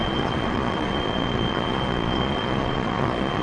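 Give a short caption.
Interior running noise of a JR West 223 series 5000-subseries electric train at speed: a steady rumble of wheels on rail with a steady high-pitched tone, and a few sharp clicks now and then.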